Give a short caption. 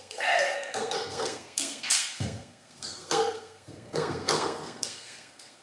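Metal clicking and clinking of a wrench on the bar of a ceiling-fan support brace as the bar is given a last turn, already about as tight as it will go against the joists.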